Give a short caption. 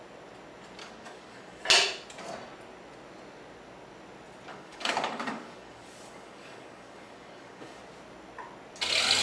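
A few light clicks and knocks as the scroll saw blade is threaded through the workpiece and clamped.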